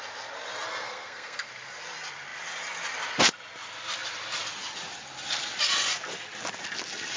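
Off-road 4x4 SUV engine working along a snowy forest track, its pitch wavering up and down with the throttle. A sharp knock about three seconds in is the loudest sound, and bursts of rustling noise follow in the second half.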